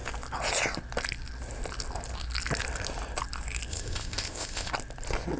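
A person biting into and chewing a saucy chicken drumstick: a run of short wet clicks and bites, with louder bites about half a second in and again about two and a half seconds in.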